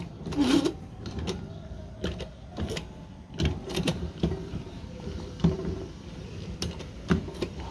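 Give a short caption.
Old Singer hand-crank sewing machine being cranked.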